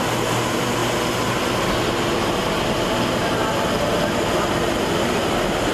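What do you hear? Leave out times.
Train running on the rails: a steady running noise with thin high wheel squeals that come and go.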